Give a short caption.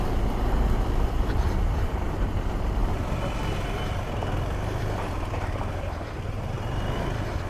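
KTM 390 Adventure's single-cylinder engine running steadily, a low rumble with road noise as the bike rides along.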